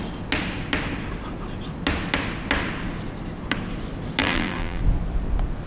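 Chalk writing on a chalkboard: a run of sharp taps with faint scraping strokes between them, the loudest tap about four and a half seconds in.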